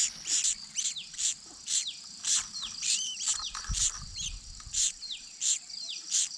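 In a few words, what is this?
insect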